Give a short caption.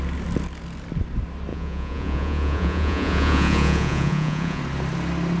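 Cars passing one after another on a street, three of them, each swelling and fading away.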